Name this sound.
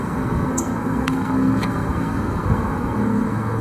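vehicle engine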